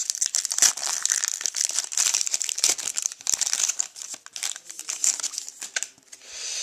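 Foil wrapper of a 2011 Elite football card pack being torn open and crinkled by hand: a dense run of crackles, then a smoother, softer rustle near the end as the cards slide out of the wrapper.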